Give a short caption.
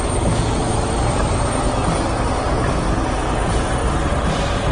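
Peterbilt 389 semi tractor hauling a piggybacked set of new trucks.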